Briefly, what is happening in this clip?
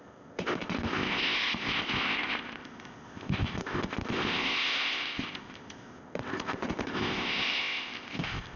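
Fireworks display.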